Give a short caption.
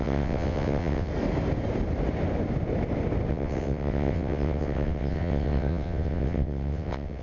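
Polaris General XP 1000 side-by-side driving along a dirt trail: its twin-cylinder engine running steadily under way, with frequent short knocks and rattles as the machine goes over bumps.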